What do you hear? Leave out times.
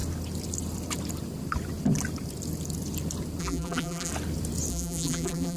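Canoe paddling: soft strokes and trickling drips from the paddle on calm water, over a steady low hum.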